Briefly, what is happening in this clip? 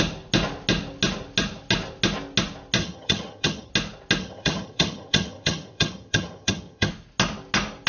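Hammer driving a wooden peg through a steel dowel plate on a bench vise.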